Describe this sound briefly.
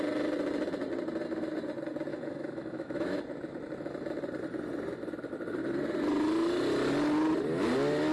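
Yamaha Banshee ATV's twin-cylinder two-stroke engine running under way on a dirt trail, heard from on board.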